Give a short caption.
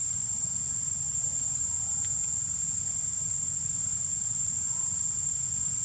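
Steady, high-pitched insect drone, one unbroken tone, over a low, steady rumble.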